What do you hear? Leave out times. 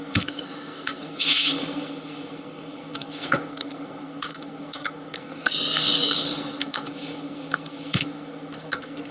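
Computer keyboard keys pressed one at a time while numbers are typed in: slow, irregular clicks of single keystrokes. A faint steady hum runs underneath.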